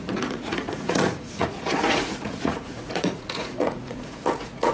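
Packaging being handled while a hand blender is taken out: several sharp knocks with some rustling between them.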